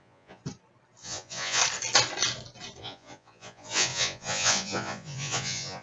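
Hockey trading cards and a pack being handled in the hands: rustling, light scraping and small clicks. It comes in bursts from about a second in until near the end.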